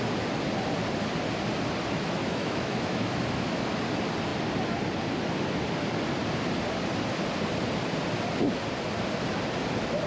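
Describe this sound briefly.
Waterfall plunging into a rock pool: a steady, even rush of falling water.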